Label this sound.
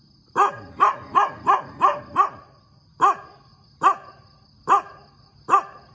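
dog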